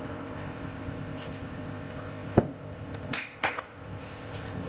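Sharp metal clicks and knocks as a gas-charged hood support strut is levered off its ball-stud mounts: one about halfway, two close together a moment later, and one more near the end. A steady background rush fills the first half.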